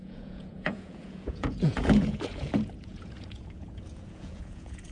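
Hooked speckled trout thrashing and splashing at the water's surface beside the boat as a landing net is worked toward it: a few sharp splashes and knocks in the first three seconds, loudest about two seconds in, over a faint steady hum.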